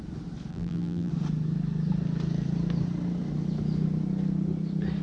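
A small engine running steadily with a low drone, growing louder about a second in.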